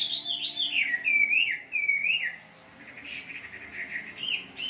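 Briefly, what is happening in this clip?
Chinese hwamei singing: three long phrases of rapid, varied whistled notes, each ending in slurred up-and-down whistles, with short pauses between.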